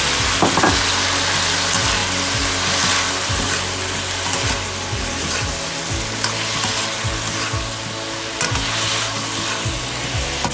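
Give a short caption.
Shrimp frying in a hot wok with carrots and onion, sizzling, while a metal spatula taps and scrapes the pan as they are stirred.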